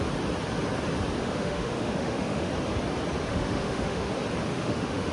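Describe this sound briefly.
Rushing river rapids.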